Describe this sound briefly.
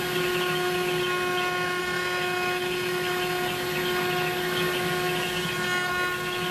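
CNC router spindle running with a steady whine while its bit mills a pocket in MDF, with a continuous rasp of cutting under it.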